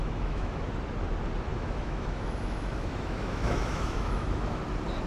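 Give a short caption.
Busy city street traffic: vehicle engines running and tyres on the road as a steady low rumble.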